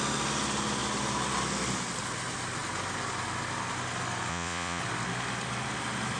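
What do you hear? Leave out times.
Small farm tractor's engine running steadily as the tractor works a flooded rice paddy on cage wheels.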